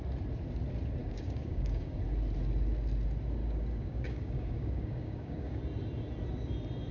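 Passenger train of Indian Railways coaches rolling past: a steady rumble of steel wheels on the rails, with a couple of sharp clicks.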